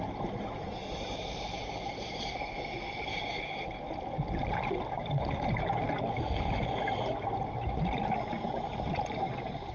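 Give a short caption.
Muffled underwater sound through a camera housing on a scuba dive: a steady low rumble, with a few gurgling bursts of exhaled regulator bubbles.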